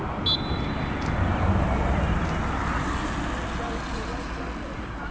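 A referee's whistle, one short blast about half a second in, over distant voices on the pitch and a steady low rumble.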